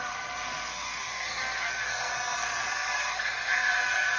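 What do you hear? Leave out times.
Two 12-volt electric motors turning a Hill high-pressure hand pump through a roller-chain and sprocket reduction, running with a steady whine.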